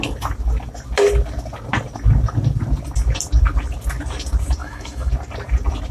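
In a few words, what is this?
simmering sauce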